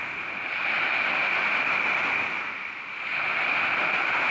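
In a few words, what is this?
lake waves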